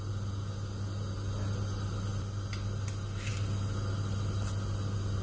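Sesame oil heating in a clay pot on the stove, not yet hot enough for the mustard seeds: a faint steady hiss over a low hum, with a few faint ticks around the middle.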